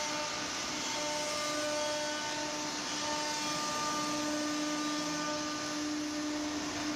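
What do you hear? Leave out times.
ATC CNC router spindle running with a steady high whine while machining a wood-based panel, over a constant rushing mechanical noise.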